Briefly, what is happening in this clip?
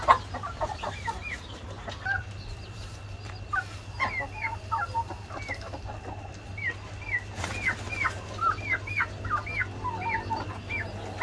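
Backyard chickens clucking and calling.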